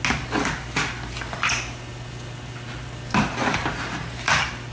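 Plastic spoon tapping and scraping against a plastic bowl of water while scooping out peanuts: a handful of light, sharp clicks, the loudest about three and a half and four and a half seconds in.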